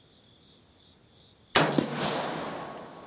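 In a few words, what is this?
rifle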